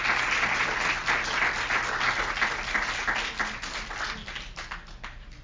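Audience applauding, thinning out and dying away about four and a half seconds in.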